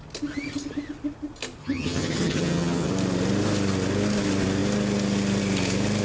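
Troy-Bilt TB360 walk-behind mower engine starting: it cranks and sputters for about a second and a half, catches about two seconds in, and settles into a steady run.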